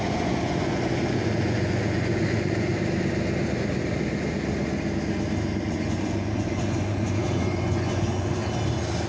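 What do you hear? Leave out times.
DR1A diesel multiple unit departing.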